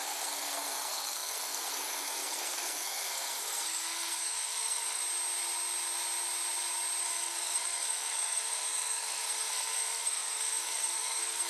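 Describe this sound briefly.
Bench drill press running a tubular bit that grinds a hole through a glass bottle: a steady gritty grinding over the motor's hum and a high whine.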